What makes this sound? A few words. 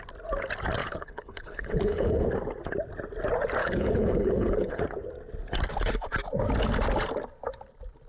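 water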